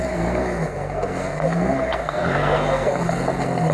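Daihatsu Feroza's engine revving up and down again and again under load while the SUV is bogged in deep swamp mud, with its tyres churning.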